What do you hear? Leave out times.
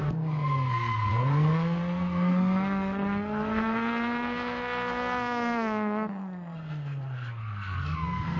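Drift car engines revving hard, their pitch swooping up and down over and over as the cars slide through corners, with tyres squealing and skidding.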